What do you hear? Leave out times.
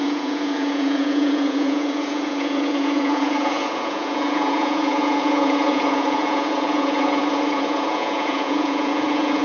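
Vintage Crompton 7.5 hp electric motor running unloaded off a variable frequency drive: a steady hum with a thin high whine, and a bearing complaining slightly, which the owner calls its only problem.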